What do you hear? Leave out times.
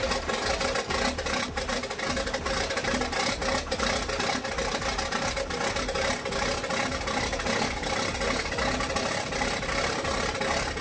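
The LMTV truck's Caterpillar 3116 six-cylinder turbo-diesel idling steadily, with a continuous diesel clatter.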